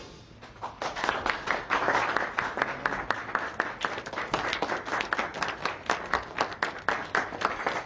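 A brief loud burst right at the start, then from about a second in a small audience clapping and applauding, with individual sharp claps standing out over the general patter.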